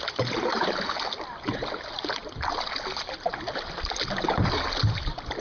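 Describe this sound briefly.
Kayak paddle strokes dipping and splashing in slow river water, with water lapping at the hull.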